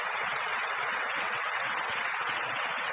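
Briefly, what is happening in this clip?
Audience applauding in a large hall, a steady dense wash of clapping at the close of a speech.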